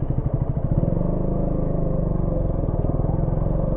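Single-cylinder engine of a KTM Duke motorcycle running at low revs as the bike creeps along in stop-and-go traffic, a steady rapid low beat.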